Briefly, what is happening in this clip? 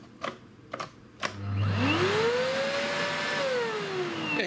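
A few clicks.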